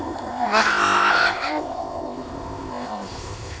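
Ragamuffin cat yowling in anger at being handled: a short yowl, then one long drawn-out yowl with a harsh, hissy start that sags in pitch and fades out about three seconds in.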